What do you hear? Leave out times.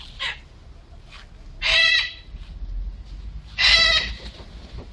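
Cockatoos screeching from the tree canopy.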